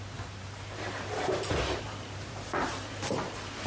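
A few soft knocks and bumps, the first about halfway through and two more near the end, over a steady low electrical hum.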